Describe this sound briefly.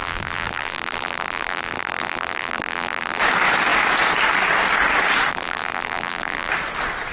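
Audience applauding.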